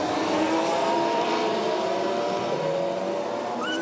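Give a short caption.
Motor vehicle engines revving and passing, several rising and falling engine tones overlapping.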